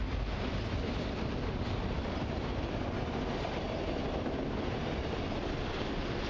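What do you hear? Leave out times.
Long string of autorack freight cars rolling past close by: a steady, continuous noise of steel wheels running on the rails.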